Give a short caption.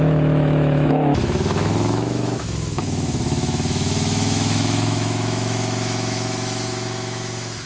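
Subaru Legacy B4 RSK's twin-turbo 2.0-litre boxer engine through a straight exhaust with one rear muffler, pulling hard with the note dropping back a few times between gears. It fades steadily as the car drives away.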